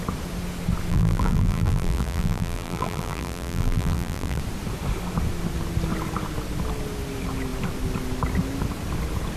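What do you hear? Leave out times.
Water lapping and splashing against a kayak's hull as it moves across open water, with scattered small knocks and a steady low rumble.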